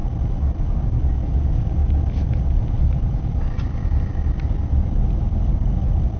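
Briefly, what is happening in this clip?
Road noise heard from inside a moving car's cabin: a steady low rumble of tyres and engine at cruising speed.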